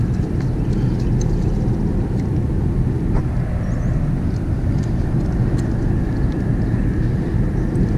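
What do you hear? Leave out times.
Steady low rumble, with a few faint clicks.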